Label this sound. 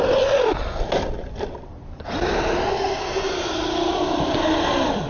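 RC truck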